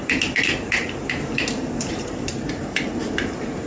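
Mustard seeds popping and crackling in hot oil in an iron kadhai: irregular sharp pops, most of them in the first couple of seconds and fewer after. The crackling shows the oil is hot enough for the tempering.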